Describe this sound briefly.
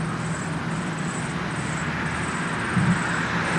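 Outdoor ambience.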